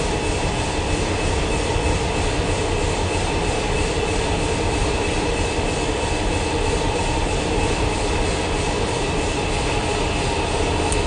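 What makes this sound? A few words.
machinery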